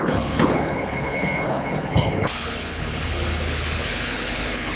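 Pattern plotter running as it draws on paper: a steady thin whine with a couple of clicks. About two and a half seconds in it gives way to a steam iron hissing steadily, pressed over cotton cloth to pre-shrink it.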